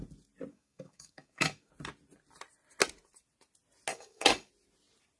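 Handling noise at a papercraft table: a string of irregular taps and clicks as card pieces and tools are picked up and set down, with three louder knocks.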